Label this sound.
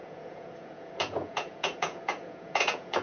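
switch clicks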